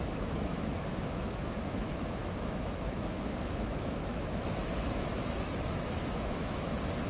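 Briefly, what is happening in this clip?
Floodwater released through the open gates of a large river dam, pouring out with a steady, heavy roar of churning water.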